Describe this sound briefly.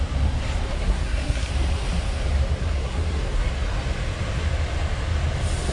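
Cabin noise inside a Hitachi Caravaggio double-deck electric multiple unit running at speed: a steady low rumble of the wheels and running gear on the track.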